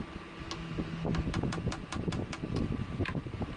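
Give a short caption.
A lathe faceplate and its workpiece being turned and nudged by hand against a dial indicator while it is centred, giving low rubbing and handling noise.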